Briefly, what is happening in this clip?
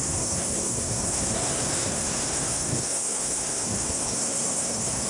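Steady wash of surf on a sandy beach, with wind buffeting the microphone.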